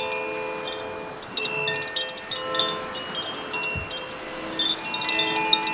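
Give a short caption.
Koshi 'Air' wind chime tinkling in clusters of quick strikes, each tuned note ringing on.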